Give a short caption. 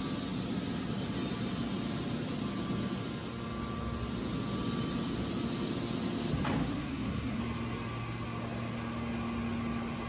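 Hydraulic scrap aluminum baler running: the electric motor and hydraulic pump give a steady humming drone.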